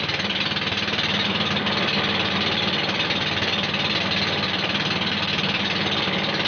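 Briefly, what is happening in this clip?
Yanmar 7 HP single-cylinder diesel engine running steadily under load, belt-driving a rice mill that is milling palay, with the dense rattling grind of the mill over the engine's beat.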